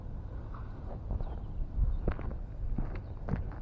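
Footsteps crunching on gravel with scattered light knocks and scrapes, at an irregular pace.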